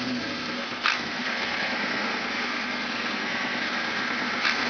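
Ford 7.3 IDI V8 diesel in a 1979 F250 idling steadily, still cold just after a cold start. Two short clicks come through, about a second in and near the end.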